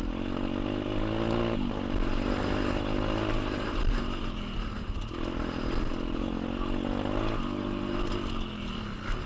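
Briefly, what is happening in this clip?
Pit bike engine at full tilt on a dirt track, its revs climbing and falling again and again through corners and gear changes.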